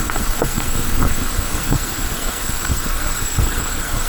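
Underwater sound picked up through a camera's waterproof housing: a low rumble of moving water with scattered soft clicks and knocks, busiest in the first second or so, and a faint steady high whine.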